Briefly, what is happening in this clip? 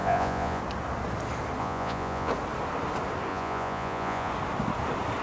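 Steady outdoor background noise, an even hiss with a few faint clicks.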